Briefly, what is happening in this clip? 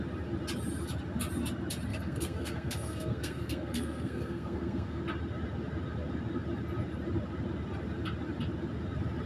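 Excavator's diesel engine running steadily, heard from inside the operator's cab.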